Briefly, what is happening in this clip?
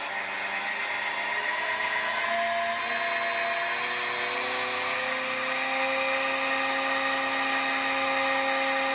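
Milling machine spindle whining as a 12 mm solid carbide end mill cuts into a mild steel block.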